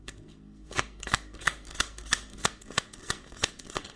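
Tarot cards being shuffled by hand: a quick run of sharp card snaps, several a second, from about a second in until near the end.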